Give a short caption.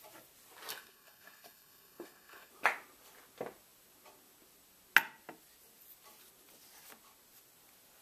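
Scattered, irregular metallic clicks and knocks from hand work on a lathe, as a round workpiece is clocked true in a four-jaw chuck against a dial indicator.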